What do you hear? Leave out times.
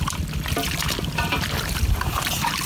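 Shallow muddy water being scooped and sloshed by hand, with dribbles into a plastic basin and bare feet squelching through mud, as a string of short splashes and trickles. A few brief pitched calls or voice sounds come in between.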